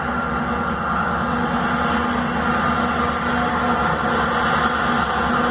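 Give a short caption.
Diesel freight locomotives approaching.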